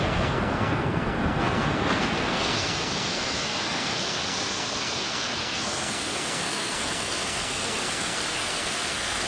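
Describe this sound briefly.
Water rushing out from under the partly opened steel spillway gates of a reservoir dam and pouring down the concrete spillway. It is a steady, loud rush: a controlled release of water from the reservoir.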